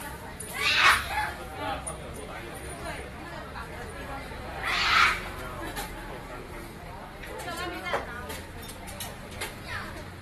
Zhongzheng Rd., Ruifang Dist., New Taipei City - Small restaurant waiting for food
Ruifang District, New Taipei City, Taiwan